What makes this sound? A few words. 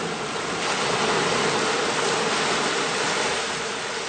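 ocean waves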